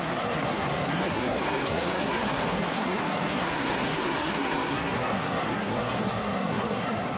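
A steady, even rushing noise of the open air, with no distinct events.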